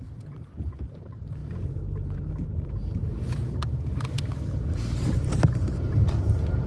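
Low steady rumble of a car's cabin, growing louder from about one and a half seconds in, with a few light clicks and taps and one sharp click a little before the end.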